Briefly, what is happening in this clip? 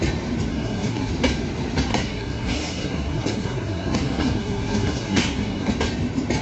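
Long train of air-conditioned passenger coaches rolling past, a steady rumble with frequent sharp clacks as the wheels cross rail joints.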